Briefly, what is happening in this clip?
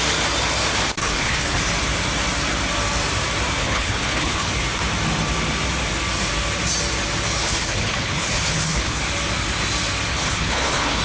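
Steady running noise of a bottle packaging line: a slat conveyor carrying capped plastic jars under an induction cap sealing machine.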